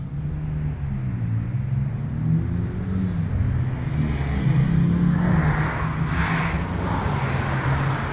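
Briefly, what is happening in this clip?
Road traffic.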